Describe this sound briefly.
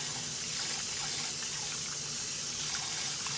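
Kitchen tap running steadily into a stainless steel sink, the water splashing over hands that rub pieces of blanched pork tail in a metal colander to rinse them.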